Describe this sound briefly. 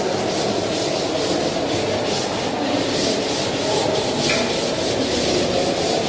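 Chalkboard eraser rubbed across a blackboard in steady, closely repeated strokes, wiping off chalk writing.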